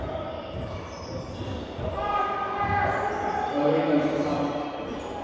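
Basketball being dribbled on a wooden sports-hall court, repeated bounces echoing in the large hall, with voices of players and onlookers in the background.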